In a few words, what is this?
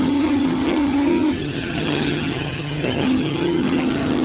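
dirt bike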